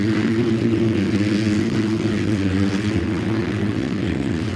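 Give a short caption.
Several motocross race bikes running on the track, their engines revving up and down through the gears.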